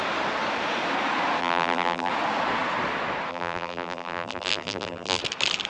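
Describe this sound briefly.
Wind rushing over the microphone over street traffic noise, steady throughout.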